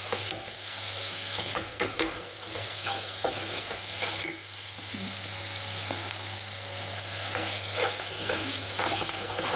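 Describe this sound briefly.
Onion-tomato masala sizzling in hot oil in a pan while a metal spoon stirs and scrapes it, with scattered clicks of the spoon against the pan.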